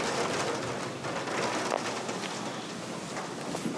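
A bird calling faintly over quiet room noise, with one short click about two seconds in.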